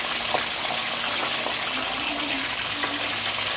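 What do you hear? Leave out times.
Whole tilapia frying in hot oil in a pan: a steady sizzle with a few sharp pops.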